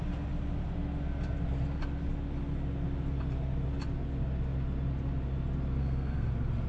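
Tractor engine running steadily, a low even drone with a faint higher hum that fades out near the end.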